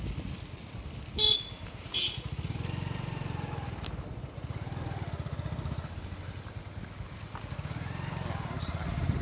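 Motorcycle engine running steadily while riding on a rough dirt road. A horn gives two short beeps about one and a half seconds in.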